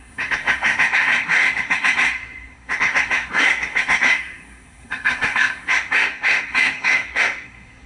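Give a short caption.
Acrylic duck call blown in duck quacks. It opens with single, spaced quacks.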